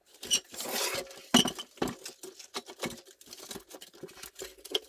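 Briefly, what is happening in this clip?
Rusty steel Tonka toy bulldozer being taken apart by hand: metal parts clinking, rattling and scraping against each other and the bench in irregular bursts.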